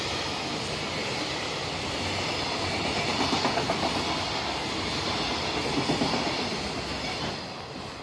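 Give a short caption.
EF210 electric locomotive hauling a long container freight train past at speed.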